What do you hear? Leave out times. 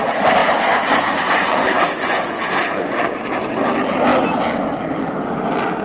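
Jet fighter flying a display pass overhead.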